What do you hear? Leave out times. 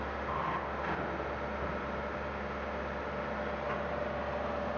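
Truck's diesel engine running steadily while its hydraulic tilt bed is raised into a loading ramp, with a few metallic clunks from the bed.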